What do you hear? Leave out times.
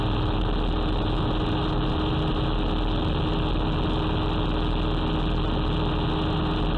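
J-3 Kitten ultralight's engine and propeller running steadily in cruise flight: a loud, unchanging drone.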